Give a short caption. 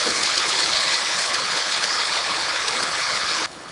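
H0-scale model train, a model NSB Di 3 diesel hauling passenger coaches, running along the track with a rolling hiss and wheel clicks. It grows louder as the coaches pass close by.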